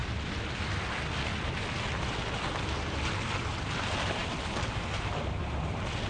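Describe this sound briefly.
A van driving over a wet, slushy street: steady tyre hiss through the slush that dies away as it stops.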